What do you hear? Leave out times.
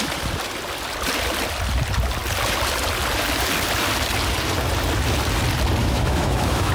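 Small waves washing and breaking on a rocky shore, rising and falling in slow swells, with wind rumbling on the microphone.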